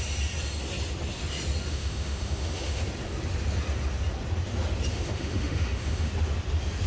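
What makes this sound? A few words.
freight train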